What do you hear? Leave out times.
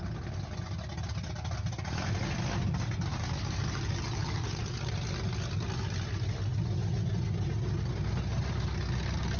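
Small-block Chevy V8 with headers and a loud exhaust running steadily during its break-in on a freshly built engine, very loud.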